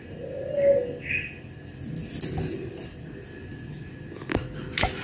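Small hardware for the wall bracket, wall anchors or screws, being handled: light rustling and clicking, with two sharp clicks near the end.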